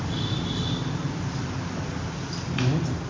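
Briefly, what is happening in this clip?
Hair-cutting scissors snipping a few times, sharp short clicks, over a steady low hum of room noise.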